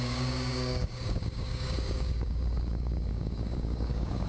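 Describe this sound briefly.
Parrot AR.Drone 2.0 quadcopter's electric motors and propellers running steadily while hovering, heard up close from the camera mounted on the drone.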